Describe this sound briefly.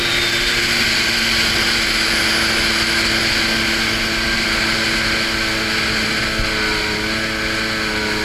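Yamaha GP800R jet ski's two-stroke engine running steadily at speed on the water.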